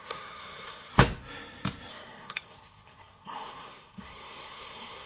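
Handling of a half-carved wooden tobacco pipe as a mouthpiece is fitted to it: a sharp knock about a second in, a couple of lighter clicks, then a steady breathy hiss for the last two seconds.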